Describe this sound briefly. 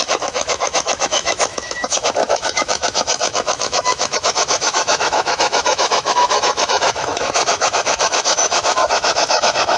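Heavy rain pouring down, heard from under a shelter: a dense, fast, steady patter of drops.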